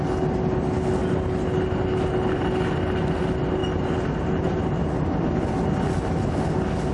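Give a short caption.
Icebreaker ship running steadily with a constant engine hum, under a loud even rushing of the hull pushing through drift ice, with faint crackles throughout.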